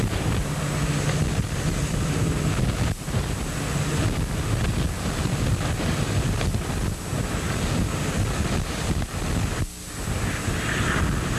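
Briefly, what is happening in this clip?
Wind blowing across the camera's microphone.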